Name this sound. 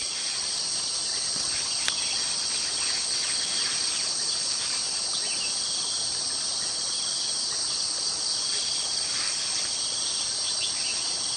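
insects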